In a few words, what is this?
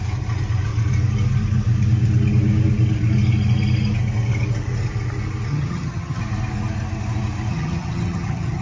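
car engine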